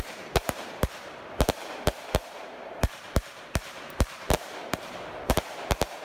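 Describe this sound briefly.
Stinger brand Yellow Jacket fireworks cake firing its 49 shots.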